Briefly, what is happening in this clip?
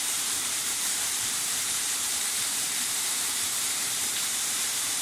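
Small waterfall splashing into a shallow pool: a steady, even rush of falling water.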